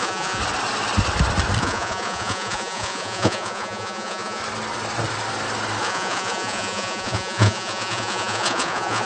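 Upright vacuum cleaner running on carpet, its motor humming steadily under a constant rush of air. Several sharp clicks and cracks come through as debris is sucked up: a few about a second in, one at three and a half seconds, the loudest at about seven and a half seconds, and another near the end.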